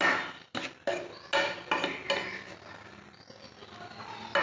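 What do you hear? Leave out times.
Wooden spatula scraping and knocking against a nonstick kadai while stirring grated carrots in milk.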